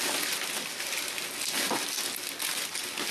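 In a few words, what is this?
packaging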